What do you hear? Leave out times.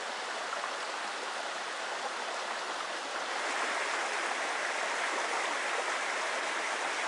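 Small rocky mountain trout stream flowing over stones: a steady rush of running water.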